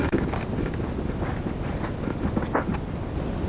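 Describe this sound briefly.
Folded paper raffle tickets dropped into an empty plastic tank: faint rustling and light ticks.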